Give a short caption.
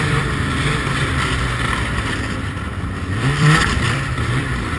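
Ski-Doo snowmobile engine running while riding, heard from the rider's seat.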